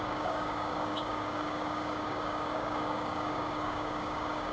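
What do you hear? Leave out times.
A steady mechanical hum holding one constant low tone, with no change in level.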